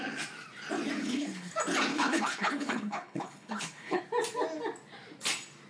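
Small fluffy dog growling and vocalizing as it play-fights, with a toddler laughing in between. Two short sharp sounds come in the second half.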